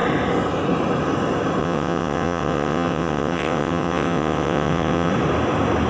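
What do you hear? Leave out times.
Handheld gas torch flame hissing steadily while it heats the copper refrigerant pipes at a refrigerator compressor for brazing.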